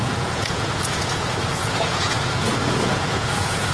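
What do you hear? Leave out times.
Steady traffic hum and market background noise.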